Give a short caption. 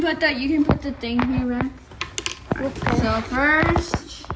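A person's voice without clear words, in short murmured stretches, over scattered knocks and clicks from handling.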